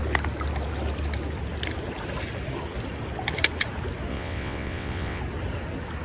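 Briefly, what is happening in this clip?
Shallow creek water running steadily over rocks, with a few light clicks now and then.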